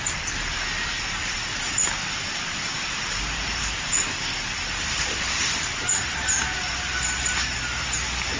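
Small birds chirping faintly: about a dozen short, very high chirps, each dropping in pitch, scattered irregularly over quiet rural background noise.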